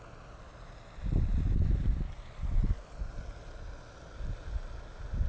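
Wind buffeting the microphone of a camera mounted on a fishing rod: low rumbling gusts starting about a second in and again near the end, over a faint steady hiss.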